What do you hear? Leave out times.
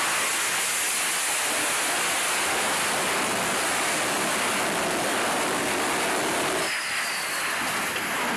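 F/A-18 jet engines running at full afterburner power on a carrier flight deck for a catapult launch: a very loud, steady rush of jet noise.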